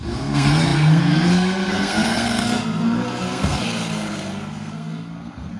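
Two drag-racing cars launching off the start line and accelerating hard away side by side. The engine note climbs, drops back at each gear change and climbs again. It is loudest about half a second in, then fades steadily as the cars run down the strip.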